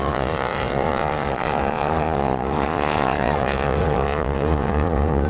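Engines and propellers of two aerobatic display aircraft droning overhead, the pitch falling slowly as they pass.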